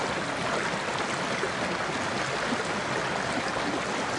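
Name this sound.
waterfall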